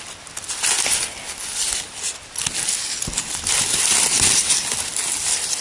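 Gloved hands rustling and crinkling in moss and forest litter while cutting chanterelles with a mushroom knife, with one sharp click about four seconds in.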